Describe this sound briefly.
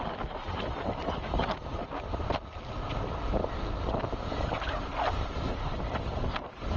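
Loud wind rumble buffeting the microphone of a moving vehicle, in irregular gusts.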